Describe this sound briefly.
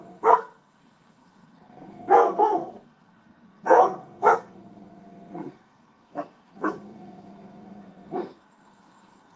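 Dogs barking in repeated bouts, sharp barks in runs of two or three mixed with longer, lower drawn-out barks, with short quiet gaps between bouts.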